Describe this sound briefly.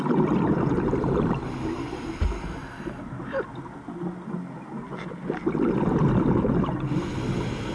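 Scuba diver breathing through a regulator underwater: hissing inhalations alternating with exhalations bubbling out of the exhaust, several slow breaths.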